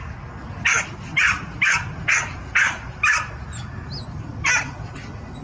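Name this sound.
animal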